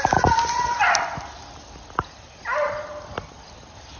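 The last of a shotgun shot's echo fades out at the start. Then come two short, distant beagle bays, about a second in and again near three seconds, with a few sharp clicks between them.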